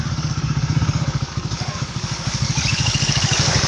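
Motorcycle engine running with a fast, even low pulsing. From about halfway a rushing hiss grows over it.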